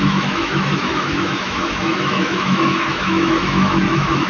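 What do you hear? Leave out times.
Steady hiss of room noise, with faint low tones that come and go.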